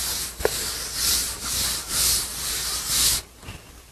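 A hand rubbing back and forth across the unbuffed finish of a refinished wooden tabletop, making a faint hiss in about four strokes, with a small click early on. The hiss comes from the slight grittiness of the unbuffed finish, which still holds dust nibs and overspray.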